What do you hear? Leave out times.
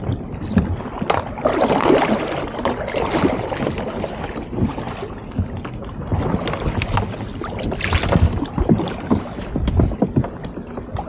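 Kayak paddle strokes splashing in icy water, with irregular knocks and clicks as small pieces of brash ice bump against the hull.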